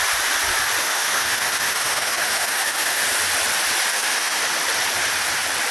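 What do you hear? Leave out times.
Thermal spring water running steadily over the travertine terraces, a continuous rushing hiss.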